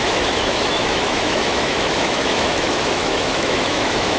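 Steady rush of water spilling over a river dam, an even noise without breaks.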